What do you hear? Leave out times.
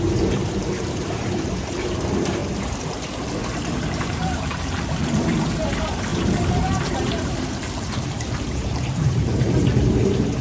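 Steady rushing and trickling of water in a freshwater crayfish pond, with a low rumble underneath.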